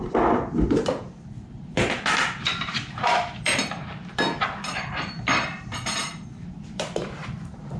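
A few sharp knocks as a plastic lid comes off a bowl and is set down on the counter. About one and a half seconds in, a run of light taps and scrapes follows as a wooden spoon works sliced banana across a plastic cutting board.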